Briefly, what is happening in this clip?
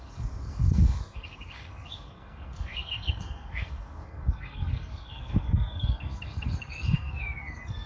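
Several birds chirping and singing throughout, many short calls and gliding whistles.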